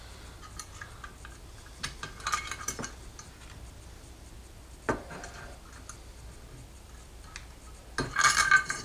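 Small metal hardware being handled: faint clinks and rattles of screws, spacers, bearings and nuts against a machine plate, with a louder clatter of metal parts and tools near the end.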